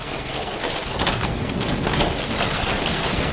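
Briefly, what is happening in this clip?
Tyres of a two-wheeler rolling over a woven bamboo-mat bridge.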